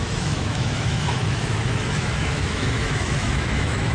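Road traffic ambience: a steady low rumble of passing vehicles on the street.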